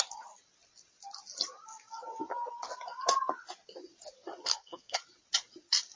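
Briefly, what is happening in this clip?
Close-miked open-mouthed chewing of mughlai paratha with curry: rapid wet clicks and lip smacks, irregular and ongoing.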